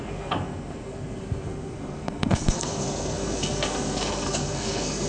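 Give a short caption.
Metal clamp parts being handled and fitted onto a motorcycle fork workstation.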